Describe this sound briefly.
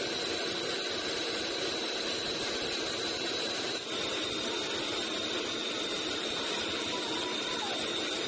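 Large horizontal band sawmill running steadily, its blade sawing through a big log, with a steady high whine over the machine noise.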